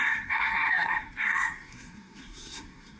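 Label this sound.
rooster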